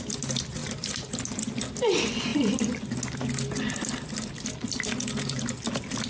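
A thin stream of water running from a tap while a cat laps at it, making many quick, irregular clicks. A short falling voice sound comes in about two seconds in.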